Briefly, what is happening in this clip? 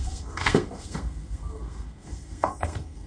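Cardboard phone packaging being handled.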